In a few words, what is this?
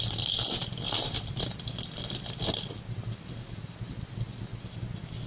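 card pack wrapper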